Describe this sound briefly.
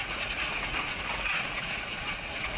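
Case steam traction engine driving slowly: its gears and running gear clatter and click over a steady hiss of steam.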